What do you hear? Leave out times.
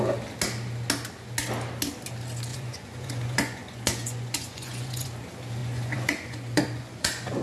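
A small hammer cracking turban-shell (sora) shells on a stone slab.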